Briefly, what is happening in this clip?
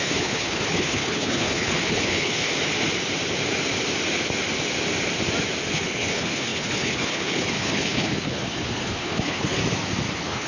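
Large waterfall: a loud, steady rush of falling water pouring into a churning river pool.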